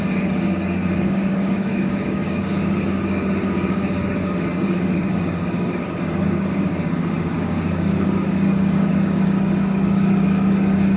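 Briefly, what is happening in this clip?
Steady low drone of a large container ship's engines as it passes close by, a deep even hum that swells a little and eases now and then.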